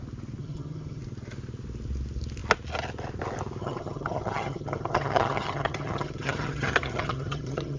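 A steady low motor drone, with dry leaf litter crackling and a few sharp clicks from metal tongs working among the leaves.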